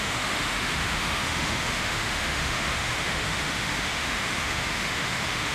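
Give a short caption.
Heavy rain pouring down onto paved ground and parked cars: a steady, even hiss with no break.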